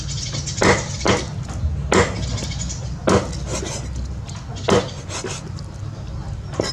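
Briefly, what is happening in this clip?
Cleaver chopping raw chicken on a thick wooden chopping block.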